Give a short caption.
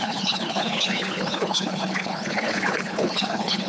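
Wetland ambience: a steady low hum under a constant scatter of short chirps and ticks from small animals.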